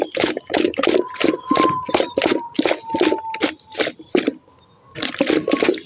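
Improvised soundscape made by schoolchildren to evoke a waterfall: rapid, irregular tapping and clicking, about four a second, breaks off briefly about four and a half seconds in, then resumes. A short rushing hiss comes near the end.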